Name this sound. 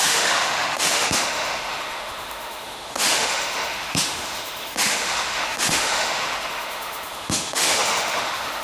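fireworks cake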